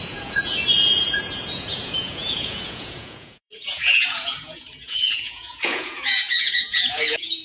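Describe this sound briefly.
Forest ambience with a steady hiss and scattered bird whistles and chirps.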